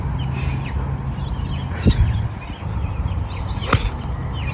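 A 7-iron striking a golf ball off fairway turf: one sharp click about four seconds in, the loudest sound. A dull thump comes about two seconds in, with birds chirping and a steady low rumble throughout.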